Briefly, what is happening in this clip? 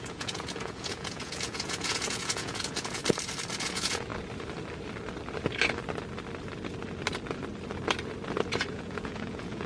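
Noodles frying in a pan on a gas canister camp stove: a steady sizzle full of crackling pops.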